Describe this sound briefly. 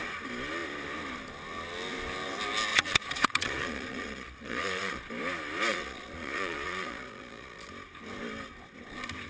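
Dirt bike engine revving up and down continuously as the bike rides a rough trail, with knocks and clatter from the bike over bumps.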